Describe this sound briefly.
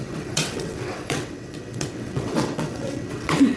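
A metal spoon clinking and scraping against a stainless steel bowl while mixing cornstarch-coated raw shrimp.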